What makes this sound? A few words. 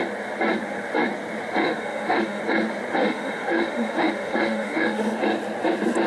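steam locomotive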